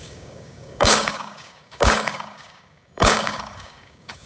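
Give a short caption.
Five sharp bangs from a 9mm Glock 43 pistol being fired and Roman candles going off.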